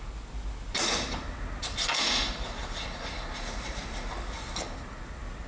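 A suspension fork's one-piece magnesium lowers being slid off the stanchions of the upper unit: two short sliding knocks about a second apart, the second one louder, each dying away quickly.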